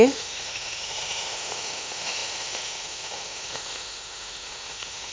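Chicken pieces sizzling in the nonstick pot of a Cuisinart MSC-600 multi-cooker on its brown/sauté setting: a steady hiss.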